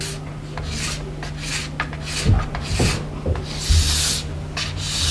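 A hand scraper drawn along a ski base in a series of scraping strokes, shaving off white material; the strokes grow longer and louder in the second half.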